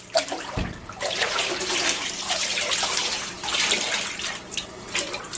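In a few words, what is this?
bathtub water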